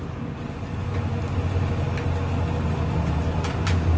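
A fan running with a steady low hum and hiss, and a couple of faint clicks near the end.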